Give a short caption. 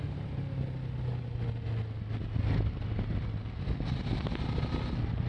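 Kawasaki ER-6n's 649 cc parallel-twin engine running under way, heard from the rider's seat. Its note rises and falls with the throttle through a series of bends.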